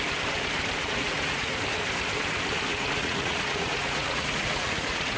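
Tubewell outlet gushing a heavy, steady stream of water into a brick tank, with the rapid even thumping of the diesel engine that drives the pump underneath.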